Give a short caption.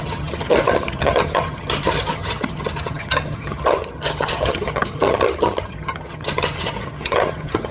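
A Rottweiler and a Fila Brasileiro eating dry kibble from aluminium bowls: chewing and crunching, with the metal bowls clinking and knocking in irregular clatters.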